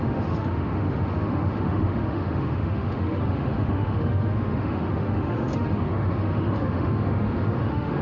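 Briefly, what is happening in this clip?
Steady road and engine noise inside a moving car's cabin: a low, even rumble.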